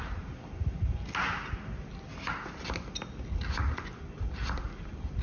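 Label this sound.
knife chopping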